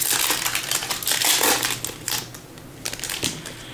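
Shiny foil wrapper of a Panini Select basketball card pack being torn open and crinkled. It starts suddenly with irregular crackling bursts, then fades to a few faint rustles and clicks after about two and a half seconds.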